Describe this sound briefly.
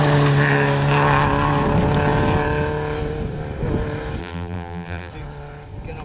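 Rally cars' engines revving hard on a tarmac special stage as they accelerate out of a hairpin, the note stepping up and down through gear changes.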